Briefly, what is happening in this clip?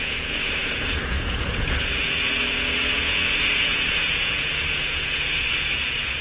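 2001 Kawasaki KX250's single-cylinder two-stroke engine under way. It revs up and drops back again and again as the rider works the throttle and runs up through the gears.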